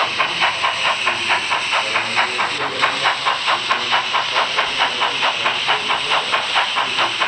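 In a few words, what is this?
model train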